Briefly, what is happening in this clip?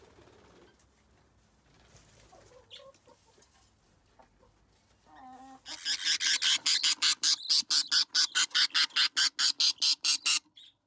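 Chickens clucking now and then in the aviary.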